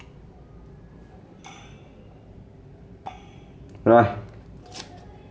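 Light handling noise from dial thermometers and their paper price tags: a few faint clicks and paper rustles, with a short spoken syllable about three and a half seconds in.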